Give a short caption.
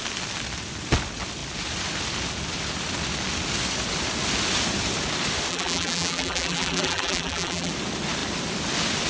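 Storm wind gusting and rushing around a tarp shelter, with rain on the tarp and wind buffeting the microphone.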